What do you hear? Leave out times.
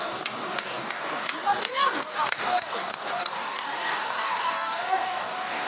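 Crowd chatter and shouts in a sports hall.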